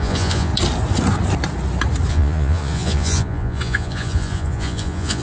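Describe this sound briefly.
Canvas work-jacket sleeve rustling and rubbing right against the microphone, with scattered small clicks as spark plug wires are pressed into place on a distributor cap.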